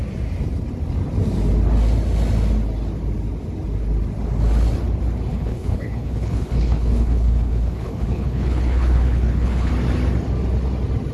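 Wind rumbling on the microphone in repeated gusts over the steady running of a river car ferry's engine.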